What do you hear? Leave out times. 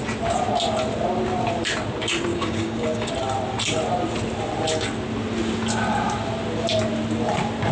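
Close-up eating sounds: wet clicks and smacks of the mouth and fingers while mixing rice by hand and chewing, with a faint steady hum underneath.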